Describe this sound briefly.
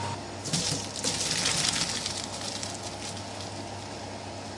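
A steady hum with a faint high tone.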